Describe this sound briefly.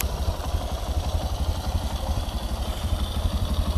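Sachs MadAss 125's single-cylinder four-stroke engine idling steadily.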